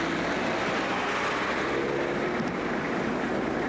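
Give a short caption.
Loud street traffic noise.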